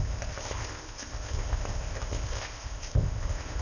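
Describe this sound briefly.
Water swishing around a solo open canoe as it is paddled along a moving creek, with a few sharp knocks. Wind buffets the microphone in gusts that come and go.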